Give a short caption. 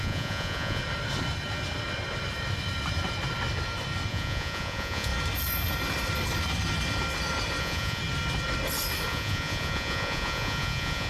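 A KiwiRail freight train passing over a level crossing.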